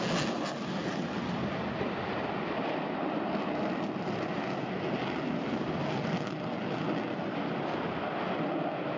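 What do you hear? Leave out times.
A fixed-wing aircraft in flight, its engine noise steady throughout.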